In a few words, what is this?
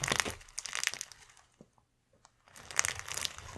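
plastic toys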